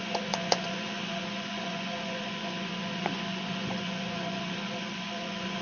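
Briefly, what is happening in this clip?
A steady electrical hum with a few fixed tones over faint hiss.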